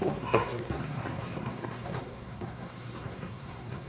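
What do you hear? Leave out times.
A pot of chicken tinola soup boiling.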